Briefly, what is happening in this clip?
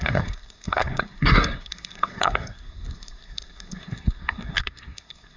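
Water sloshing and splashing around a camera held at the waterline, with irregular splashes and gurgles as a swimmer moves through shallow water.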